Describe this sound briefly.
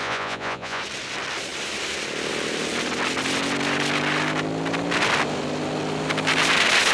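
Onboard sound of an Aprilia motorcycle engine on a track lap. The revs climb through the gears and drop away for the corners, several times over.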